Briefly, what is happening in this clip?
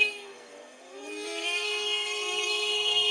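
Car horn sounding by itself on a car standing in floodwater, a long sustained blare.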